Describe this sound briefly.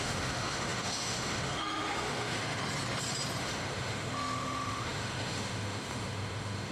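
An Indonesian KAI diesel-electric locomotive hauling a passenger train, its engine running over the noise of wheels on the rails.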